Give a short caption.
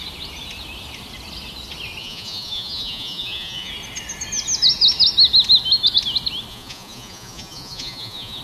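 Birds chirping and calling throughout.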